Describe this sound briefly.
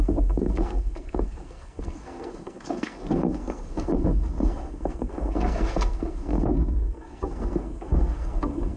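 A canoe knocking and scraping against shoreline rocks as a paddler climbs out, with many irregular knocks over a deep rumble.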